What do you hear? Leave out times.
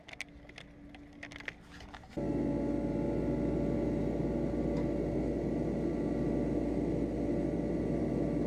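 Car-hauler truck's engine running, with its hydraulics driving the tilted bed that lowers an SUV to the street: a loud, steady hum with a fixed whine.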